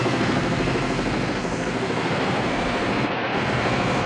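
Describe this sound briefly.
Belt-fed machine gun firing long bursts of rapid automatic fire at an aircraft.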